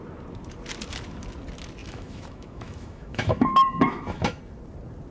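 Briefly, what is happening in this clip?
Thunderstorm.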